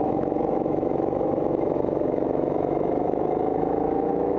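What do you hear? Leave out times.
Go-kart engine running under racing load, heard from the driver's seat, its pitch climbing on the straights and dropping back into the corners.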